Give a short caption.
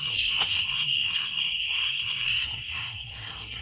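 Chorus of frogs in floodwater after heavy rain.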